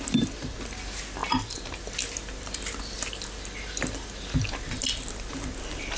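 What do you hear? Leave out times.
Close-miked eating by hand: chewing of mutton curry and rice with wet mouth clicks and smacks, heard as sharp, irregular ticks scattered throughout, and fingers squishing rice and curry together on a steel plate.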